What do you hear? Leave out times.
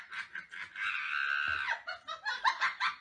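A person laughing hard in a fast, high-pitched run.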